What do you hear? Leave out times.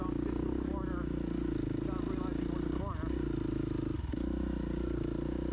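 KTM 350 EXC-F dirt bike's single-cylinder four-stroke engine running steadily while ridden.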